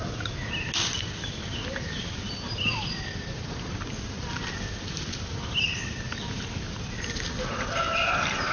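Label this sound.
animal calls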